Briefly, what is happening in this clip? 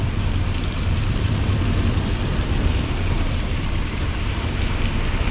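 Off-road vehicle's engine running at low trail speed, with a few slow rises in its hum.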